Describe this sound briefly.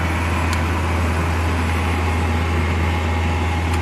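Yanmar 82 combine harvester's engine running steadily as the machine crawls on its tracks.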